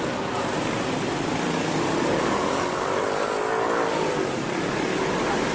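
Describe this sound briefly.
Steady road traffic noise from heavy diesel trucks and motorcycles crossing railway tracks at low speed, their engines running together.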